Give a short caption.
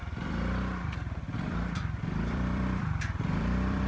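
Honda scooter engine revved repeatedly while standing.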